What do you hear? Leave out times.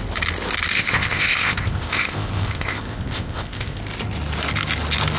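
A plastic bag of dry cat kibble crinkling in several irregular bursts, with kibble rattling onto plastic plates and cats crunching the dry food.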